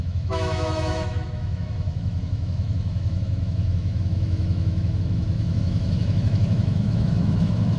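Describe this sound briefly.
Diesel locomotives TR08 and 2053 of a TasRail freight train approaching and working uphill, their low engine drone growing steadily louder.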